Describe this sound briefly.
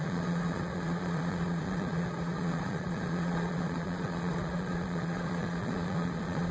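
Steady cabin noise of a jet airliner taxiing with its engines at idle, a constant low hum under an even rushing sound heard from inside the cabin.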